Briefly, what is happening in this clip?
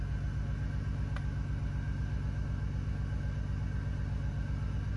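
Toyota 2JZ-GTE VVTi inline-six, run by an EMU Black standalone ECU, idling steadily at about 1,200 rpm, heard from inside the cabin.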